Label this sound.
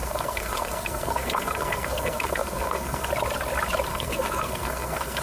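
river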